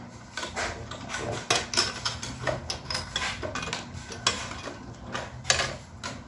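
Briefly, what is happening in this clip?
Irregular metallic clicks and clinks of an Allen key being turned in a bolt on a metal tube frame while a wrench holds the nut, as the bolt is tightened.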